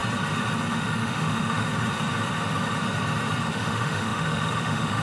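Steady engine and road noise heard inside a police patrol car driving at highway speed.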